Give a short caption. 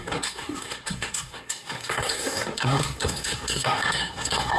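Fast eating: chopsticks and spoons clattering and clinking against bowls and plates, with chewing and slurping mouth noises.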